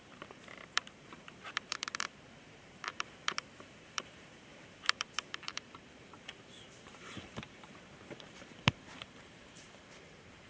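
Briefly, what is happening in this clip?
Scattered sharp clicks and short scraping rattles, irregular and sometimes bunched in quick runs, over a faint steady background hiss.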